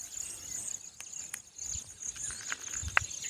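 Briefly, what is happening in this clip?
Steady, high-pitched insect drone of crickets or cicadas, with scattered short bird chirps and occasional low rumbles.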